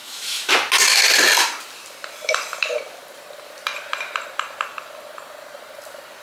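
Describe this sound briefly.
Metal utensils and containers handled on a stainless steel bench.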